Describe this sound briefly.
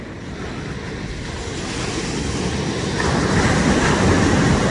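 Ocean surf breaking and washing up a sandy beach, swelling and fading with each wave.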